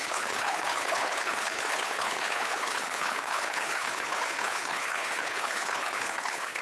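Audience applauding: dense clapping that starts at once and tails off near the end.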